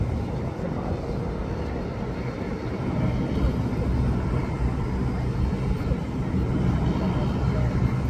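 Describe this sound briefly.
Boeing 787-10 jet engines running during departure.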